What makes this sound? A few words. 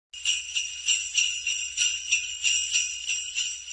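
sleigh bells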